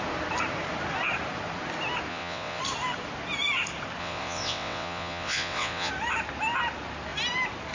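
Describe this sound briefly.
Baby long-tailed macaque crying.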